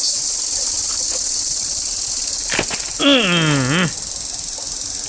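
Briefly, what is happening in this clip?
Insects droning steadily at a high pitch.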